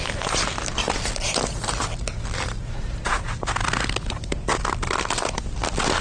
sounds across the frozen river, Parnu
throwing ice and hearing manufacturing sounds across the river
Pärnu, Pärnu County, Estonia, 31 January 2012